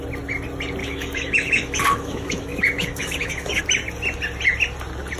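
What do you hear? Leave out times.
Ducklings peeping in many short, high calls.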